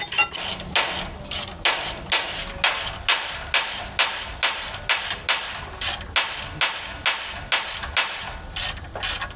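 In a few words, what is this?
ratchet wrench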